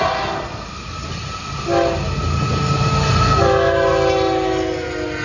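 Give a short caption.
Florida East Coast Railway GE ES44C4 locomotive's air horn sounding the grade-crossing signal, long, long, short, long, as the freight approaches the crossing. Under the last blasts, the diesel engine's rumble and the rolling noise of the train grow louder as it draws near.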